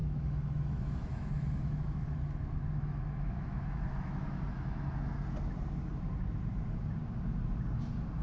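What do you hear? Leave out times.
A car driving on city streets.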